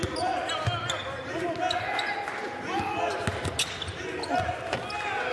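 Live court sound in a basketball arena: a basketball dribbled on the hardwood floor and sneakers squeaking during half-court play, with short sharp bounces and squeaks over a steady hall background.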